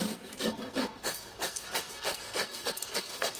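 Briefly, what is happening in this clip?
Hand saw cutting through a deer carcass.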